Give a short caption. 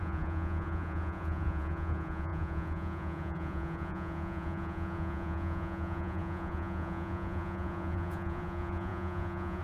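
Mazda Roadster's engine and exhaust running steadily at low revs while cruising, a low even drone that holds its pitch, over a hiss of tyre and road noise.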